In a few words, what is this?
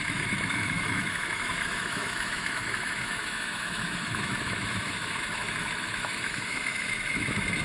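scuba bubbles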